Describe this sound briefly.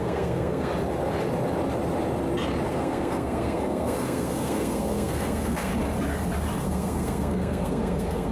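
Inside a Czech Railways class 814.2 RegioNova two-car diesel railcar under way: the steady drone of the diesel engine and running gear.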